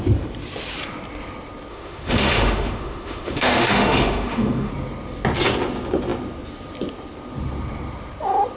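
A cat's paw knocking and scraping against a wire mesh pet fence and the floor in a few noisy clatters, the loudest about three and a half seconds in, then two short cat meows near the end.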